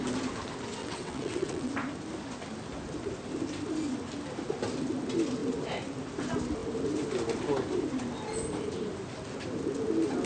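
Racing pigeons cooing, many low coos overlapping without a break.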